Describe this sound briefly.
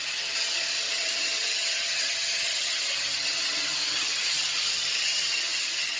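Small quadcopter's four electric motors and propellers whirring steadily as it flies.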